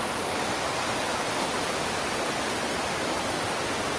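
Steady, even rushing of flowing water from a forest stream, with no breaks or changes.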